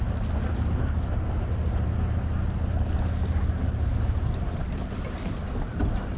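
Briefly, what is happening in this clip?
Bass boat's outboard motor running at low speed, a steady low hum with wind on the microphone.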